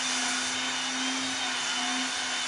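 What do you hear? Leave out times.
Handheld belt sander with an 80-grit belt running steadily as it is pushed along a wooden board: a constant motor whine over the hiss of the belt on the wood.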